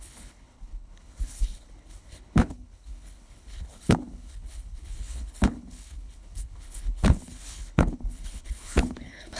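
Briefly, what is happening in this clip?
Knocks and bumps from a camera being handled and moved, over a hiss of wind on the microphone.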